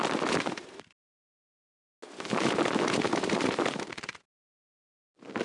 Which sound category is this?
Sound effects > Animals